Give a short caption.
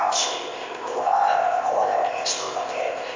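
Indistinct voices murmuring throughout, with many small, sharp clicks and ticks from copper winding wire being worked by hand into the slots of an electric motor's stator.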